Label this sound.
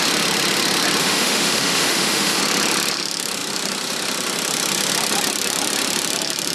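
engine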